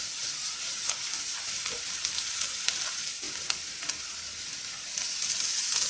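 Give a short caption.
Finely chopped onion frying in hot oil in a non-stick pan.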